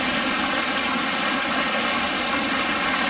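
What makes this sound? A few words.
spring water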